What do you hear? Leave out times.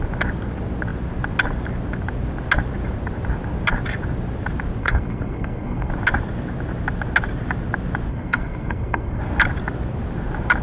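Ski-pole tips striking asphalt during roller-ski training.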